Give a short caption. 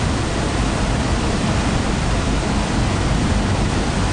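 Steady wind buffeting the microphone on the open deck of a moving ferry.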